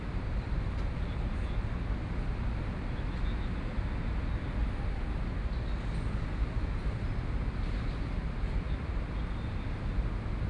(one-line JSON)
{"title": "中山區聚盛里, Taipei City - Environmental sounds", "date": "2014-02-28 19:04:00", "description": "The park at night, Traffic Sound, Environmental sounds\nPlease turn up the volume a little\nBinaural recordings, Sony PCM D100 + Soundman OKM II", "latitude": "25.06", "longitude": "121.52", "timezone": "Asia/Taipei"}